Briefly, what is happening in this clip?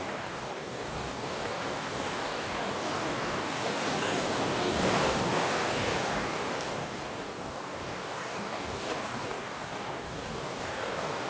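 Wind-driven waves on a lake breaking and washing onto a shingle shore.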